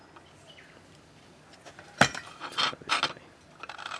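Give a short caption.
A few short clicks and knocks of a printed circuit board being handled and shifted on a hard bench.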